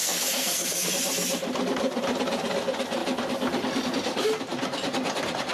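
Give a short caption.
Narrow-gauge steam tank locomotive working a passenger train, its exhaust beating fast and growing louder as it approaches.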